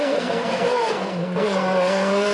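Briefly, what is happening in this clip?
Radical SR4 sports-prototype race car engine at high revs through slalom chicanes. The engine note climbs and drops again and again as the car accelerates and brakes between the cones.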